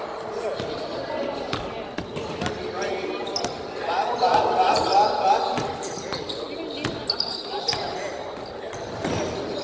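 Basketball being dribbled on a hardwood gym floor, sharp bounces echoing through a large hall, with sneakers squeaking as players run.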